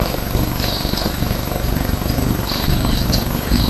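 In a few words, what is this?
computer mouse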